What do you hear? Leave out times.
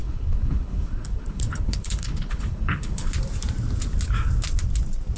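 Wood fire crackling, with scattered sharp pops over a low rumble.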